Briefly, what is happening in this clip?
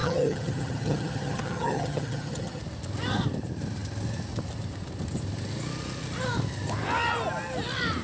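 A wooden bullock cart rolling on a dirt track, its wheels and boards rumbling and rattling continuously, over a steady low engine hum. Short shouts are scattered throughout.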